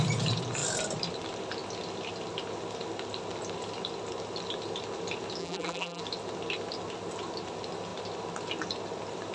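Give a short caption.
Battered onion flower stalks deep-frying in hot oil in a wok: a steady sizzle full of small crackles and pops.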